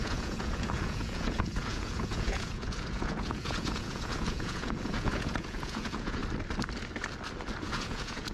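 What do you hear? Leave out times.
Specialized Stumpjumper Evo Alloy mountain bike descending dirt singletrack at speed: a steady rush of tyre and wind noise, with frequent small clicks and knocks as the bike rattles over roots and stones.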